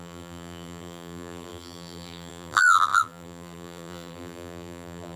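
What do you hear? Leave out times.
Zebra dove (perkutut) cooing.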